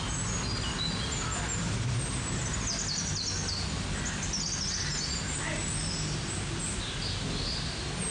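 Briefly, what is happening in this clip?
Birds chirping repeatedly in short, scattered calls over a low steady hum.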